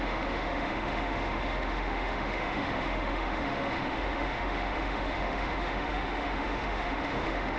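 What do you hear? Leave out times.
Yanmar 6CZ turbocharged six-cylinder marine diesel engine running steadily on a test run after servicing.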